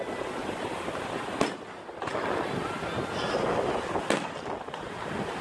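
Aerial fireworks shells bursting: two sharp bangs about two and a half seconds apart, over a steady background rush.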